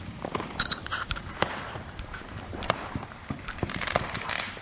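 Fireworks going off: a scatter of irregular pops and bangs, with crackling bursts about a second in and again near the end.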